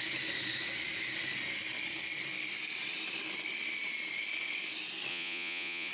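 Electric mini chopper motor running steadily with a high whine, blending a dense burger mix of tempeh and roasted vegetables that is a heavy load for so small a chopper.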